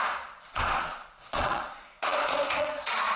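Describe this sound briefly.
Body percussion on a wooden floor: a steady run of foot stomps and hand claps and slaps on the body, some strikes heavy and low. A woman's voice calls along between the strikes.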